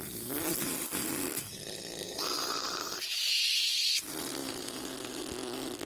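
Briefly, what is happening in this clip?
A man imitating a blowtorch flame with his mouth.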